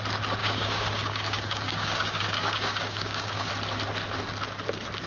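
Poll Dorset sheep eating a barley and pellet mix from a metal trough close by: many small, irregular crunching and clicking sounds as the grain is chewed and nosed about.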